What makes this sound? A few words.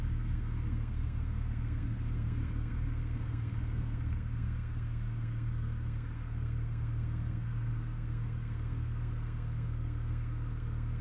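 airplane engine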